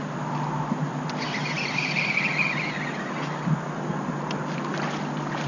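Bow-mounted electric trolling motor running with a steady low hum. A brief higher hiss comes about one and a half seconds in, and a few light clicks near the end.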